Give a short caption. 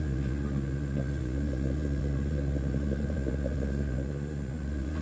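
Hitachi EX100 excavator's diesel engine running steadily as the machine travels on its crawler tracks, slowly growing fainter.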